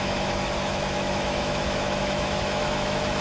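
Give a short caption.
Kawasaki Versys 650's parallel-twin engine pulling steadily at cruising speed.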